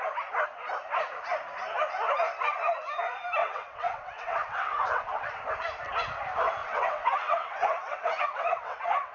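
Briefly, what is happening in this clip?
Hunting dogs yelping and barking without a break, high excited cries overlapping one another.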